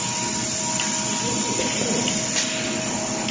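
Steady workshop hum and hiss with two constant tones, and a few faint clicks as a coating thickness gauge's probe is set down on the epoxy-coated steel flange.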